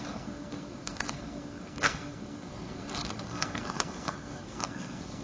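Sheets of paper rustling and crinkling softly as hands fold and press a paper sundial's fin and base, with scattered light clicks and one sharper crackle about two seconds in.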